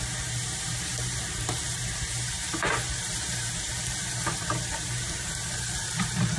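Pork and chicken pieces sizzling as they fry in oil in a small pan, a steady hiss. A few light clicks and one sharper knock about two and a half seconds in.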